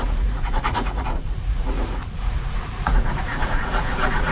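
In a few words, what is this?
breathing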